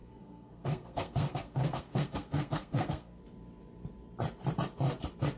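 Squeeze bottle of barbecue sauce squirting in short, sputtering spurts, about four a second for a couple of seconds, then another run after a pause.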